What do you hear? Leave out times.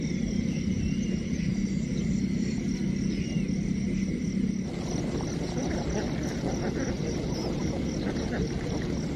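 Insects trilling steadily in a rice field.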